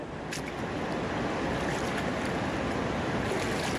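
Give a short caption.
Steady rush of a shallow, clear river running over stones.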